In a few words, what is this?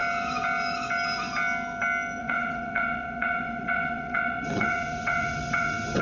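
level crossing bell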